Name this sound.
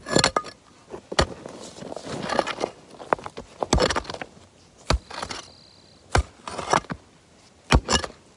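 pick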